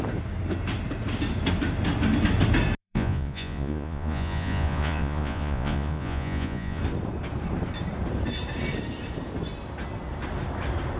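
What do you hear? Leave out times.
Freight train passing.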